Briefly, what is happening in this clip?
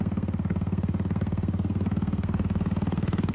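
Royal Enfield Classic 500's single-cylinder engine and exhaust under way on the road. The engine note steps up and down several times as the bike is ridden.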